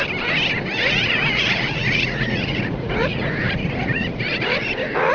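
A nesting colony of sooty terns calling, many birds at once in a continuous chorus of overlapping short calls.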